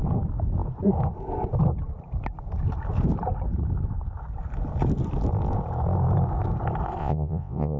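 Muffled underwater noise through a waterproof camera housing as a spearfisher swims: a dense low rushing of water with scattered clicks and knocks. It drops away sharply about seven and a half seconds in, as the camera breaks the surface.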